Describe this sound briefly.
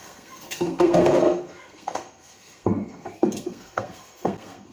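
Hands handling the plastic interior cover panel of a Samsung two-door refrigerator.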